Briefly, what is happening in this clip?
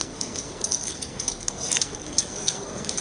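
Poker chips clicking and clacking as players shuffle and stack them at the table: many small, sharp, irregular clicks over background chatter.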